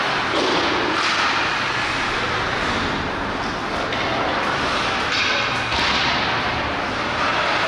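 Ice hockey play on a rink: a steady scraping hiss of skates on the ice, with a few sharp cracks and thuds from sticks, puck or boards.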